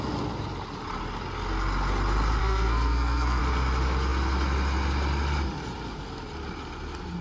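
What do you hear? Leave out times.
Cummins six-cylinder turbo diesel of a 1996 Freightliner FL70 box truck running at idle.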